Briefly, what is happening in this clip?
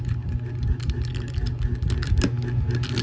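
A metal spoon stirring ice cubes in a glass of iced coffee: irregular clinks of ice and spoon against the glass, over a steady low hum.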